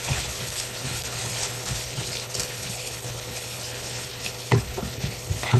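Chopped vegetables (onion, bell peppers, peas, corn) sizzling gently in butter in a non-stick frying pan on low heat, being stirred and scraped with a silicone spatula. From about four and a half seconds in there are several sharp knocks of the spatula against the pan, the loudest at the very end.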